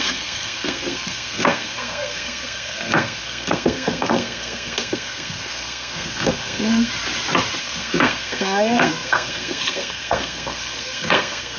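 Kitchen knife cutting through peeled Italian gourd onto a plastic cutting board: a series of sharp, uneven knocks, roughly one a second, as the blade strikes the board. Under the knocks is a steady hiss.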